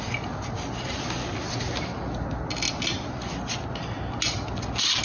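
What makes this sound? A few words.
screwdriver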